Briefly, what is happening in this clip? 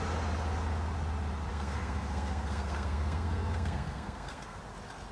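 Road traffic.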